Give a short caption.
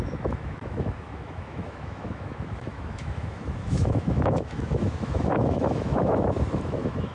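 Outdoor street noise.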